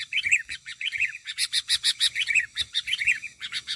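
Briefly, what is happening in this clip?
Sooty-headed bulbuls (kutilang) calling in rapid, loud chattering runs.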